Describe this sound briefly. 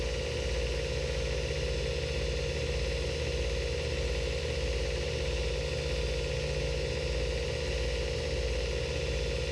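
Belt grinder running steadily with a flat platen.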